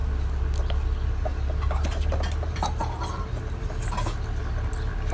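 A steady low rumble with scattered light clicks and taps of chopsticks and dishes during a meal.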